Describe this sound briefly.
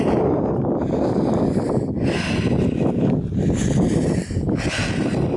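Wind rumbling on the microphone of someone walking.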